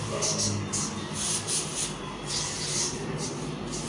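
Marker pen writing digits on a wall chart: short, irregular scratchy strokes, a few a second, over a faint steady hum.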